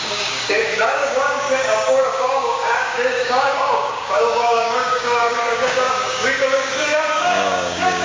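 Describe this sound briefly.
Electric 1/10-scale 2WD RC buggies racing on an indoor dirt track, their motor whine and tyre hiss running steadily under indistinct talk.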